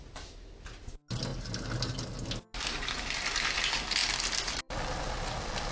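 Water pouring and splashing as boiled instant noodles are drained, in short separate bursts, then the crinkle of a foil seasoning sachet being torn and squeezed.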